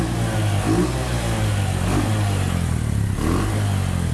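A Bajaj CT 100's single-cylinder four-stroke engine idling steadily, heard close to the exhaust silencer. The owner says the engine has lost its pulling power, though it sounds good, and it is due for a full engine rebuild.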